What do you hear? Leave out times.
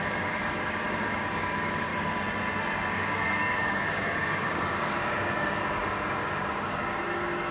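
Reform blade grinder running, its grinding-wheel spindle and drive motors giving a steady electric hum with a whine, slightly louder mid-way.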